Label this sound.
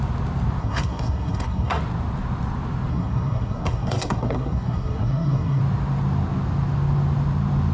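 brake parts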